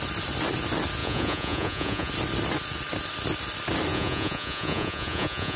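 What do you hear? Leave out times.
Electric angle grinder spinning up to a high steady whine and grinding steel on a motorcycle engine case, throwing sparks.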